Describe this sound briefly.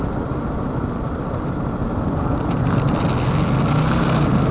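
Motorcycle engine running under way, its pitch rising and falling again and again as it speeds up and eases off, over a steady rush of wind and road noise.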